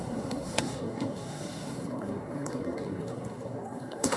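Soft handling of a sheet of watercolour paper on a drawing board, with a faint click about a second in and a sharper crackle or tap near the end, over a steady low hum.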